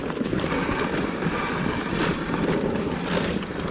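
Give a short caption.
2023 KTM Freeride E-XC electric dirt bike riding a dirt forest trail: continuous tyre and rolling noise over dirt, leaves and twigs, with frequent knocks and rattles over bumps.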